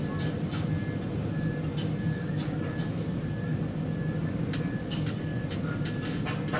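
Steady low machine hum inside a tower crane cab, with a faint high-pitched beep repeating about twice a second and occasional light clicks.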